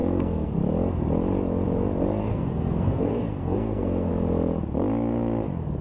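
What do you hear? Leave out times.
Off-road motorcycle engine revving up and down over and over as the rider works the throttle on a climbing dirt trail, heard close from a helmet-mounted camera.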